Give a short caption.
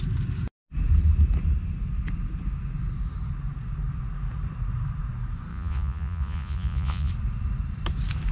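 Insects calling in one unbroken high-pitched tone over a low rumble, with a few faint short chirps here and there.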